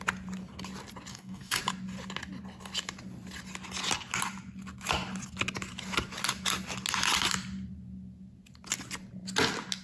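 Small cardboard blind box being handled and its end flap torn open, a run of scrapes, clicks and tearing sounds. From a little before the end, the foil pouch inside crinkles as it is pulled out.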